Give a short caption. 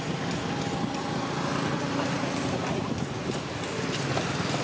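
Steady outdoor background din, like road traffic.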